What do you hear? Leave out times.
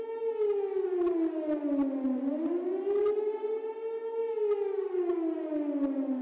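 Emergency warning siren wailing in a steady cycle: the pitch rises quickly, holds briefly.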